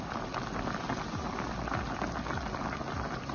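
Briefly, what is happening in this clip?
Chicken, tomatoes and yogurt liquid boiling hard in a wide pan, a steady bubbling with many small pops.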